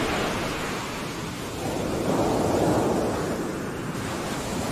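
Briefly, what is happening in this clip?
Ocean surf washing up a beach.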